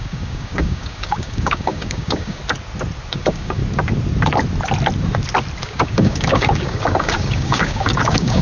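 Canoe moving across choppy lake water: small waves splash and slap irregularly against the hull, over a steady low rumble of wind on the microphone.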